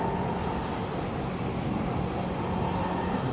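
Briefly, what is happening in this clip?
A Kawasaki Heavy Industries C151 metro train (GTO-VVVF variant), heard from inside the carriage while it runs underground: a steady rumble and hiss of wheels and running gear.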